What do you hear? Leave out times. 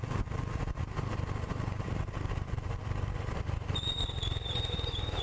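Scooter riding along at steady speed, a continuous low rumble of wind and road noise on the camera.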